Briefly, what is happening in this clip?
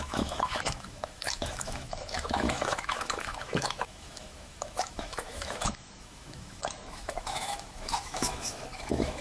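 An American bully-type dog eating dragon fruit off a fork: loud, irregular wet chewing and lip-smacking with sharp crunches.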